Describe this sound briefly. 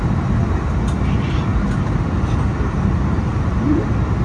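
Steady low rumble inside an Airbus A320 airliner's cabin on the ground before takeoff, the aircraft's engines and air system running, with a few faint small clicks.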